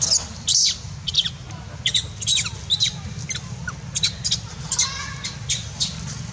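A rapid series of short, high-pitched chirping calls, many sliding downward in pitch, about two a second, over a steady low rumble.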